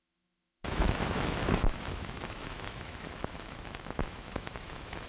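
Surface noise of an old film soundtrack: silence, then hiss and crackle start about a second in, with a loud pop near two seconds and another a couple of seconds later.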